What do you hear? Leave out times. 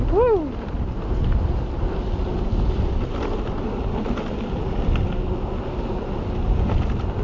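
Wind rushing over an action camera's microphone during a downhill ride on an e-mountain bike: a loud, steady rush.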